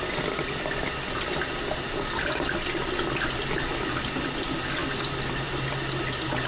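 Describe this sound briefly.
Kitchen tap running in a steady stream, water splashing into a stainless steel sink and over a hand held beneath it.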